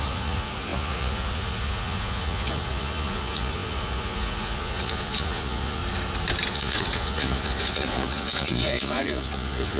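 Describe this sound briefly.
Hydraulic floor jack being handled and pumped under a trailer tongue: scattered metallic clicks and clanks.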